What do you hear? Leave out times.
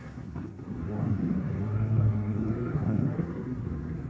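A small boat's motor runs low and steady as a cast net is thrown from the bow.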